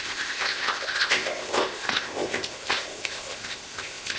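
A fork stirring a wet, lumpy mix of margarine, egg, cream and water in a plastic bowl, with irregular short scrapes and clicks of the fork against the bowl.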